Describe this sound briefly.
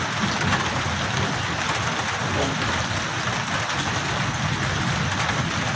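Steady rain, with low rolling thunder.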